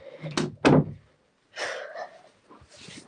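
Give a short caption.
A series of knocks and bumps.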